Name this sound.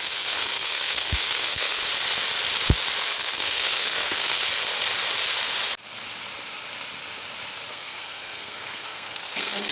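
stir-frying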